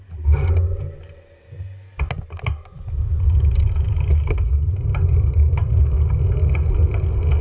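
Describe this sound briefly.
Wind buffeting an action camera's microphone on a bicycle descending a paved road.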